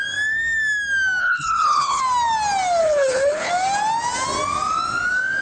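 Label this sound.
fire engine siren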